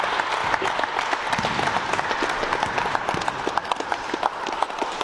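Basketball players clapping their hands together: a dense, continuous run of claps that thins out toward the end.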